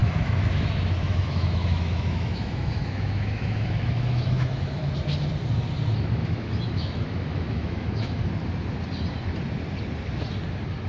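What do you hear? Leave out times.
Steady rushing outdoor noise with the low drone of a passing motor vehicle.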